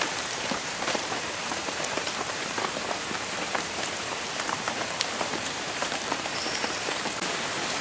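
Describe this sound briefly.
Rain pattering on forest leaves.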